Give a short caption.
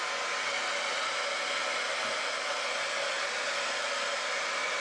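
A couple of clicks.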